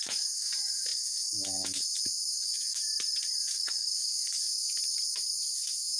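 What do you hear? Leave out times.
A steady high-pitched chorus of crickets runs throughout, with scattered sharp crackles from a coconut-shell fire.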